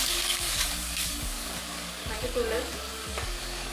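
Chopped tomatoes and shallots sizzling in hot oil in a pan while a steel ladle stirs them, scraping against the pan now and then.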